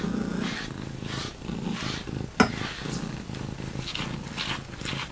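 Domestic cat purring faintly while being groomed, swelling and fading about once a second. A single sharp click about two and a half seconds in.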